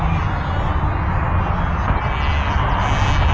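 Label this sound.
RC jet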